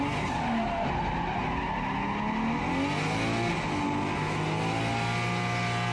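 Heard from inside the cabin, a drifting Nissan 240SX's swapped 1JZ-GTE turbocharged straight-six revs up and down repeatedly, then climbs and holds high for the last couple of seconds before dropping off, with tyres skidding.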